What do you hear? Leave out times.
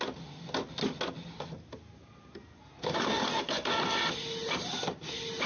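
Canon PIXMA iP2770 inkjet printer printing a nozzle check page: the printhead carriage shuttles back and forth with a mechanical whir.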